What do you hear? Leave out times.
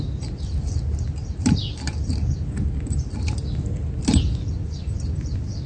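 A hand pipe cutter with red handles working on a buried water pipe: a few scattered sharp clicks and snaps.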